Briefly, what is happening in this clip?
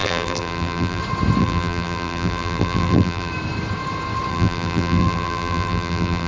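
Propane forklift engine idling steadily with a constant high whine.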